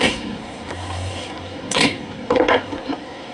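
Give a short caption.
Pneumatic nail gun firing brads into thin wooden strips.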